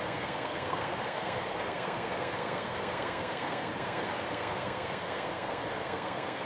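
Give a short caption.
Water from a small rock cascade on the Erskine River, rushing and churning steadily into the pool below, with no break.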